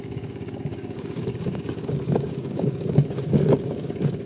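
A small engine idling steadily, with irregular knocks and wet slaps from about one and a half seconds in as a plastic tub of small fish is tipped out into a wicker basket.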